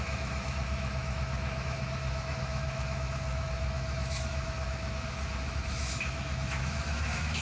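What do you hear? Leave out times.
CN freight train of hopper cars and boxcars rolling past: a steady rumble and clatter of wheels over the rail joints.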